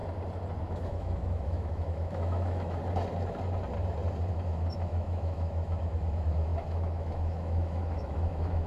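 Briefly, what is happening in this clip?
Heavy diesel engine of earthmoving machinery running steadily: a deep, continuous drone with a rough noisy layer above it.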